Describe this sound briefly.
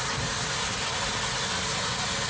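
Standing steam locomotive letting off steam: a steady hiss that neither rises nor falls, with no exhaust beats.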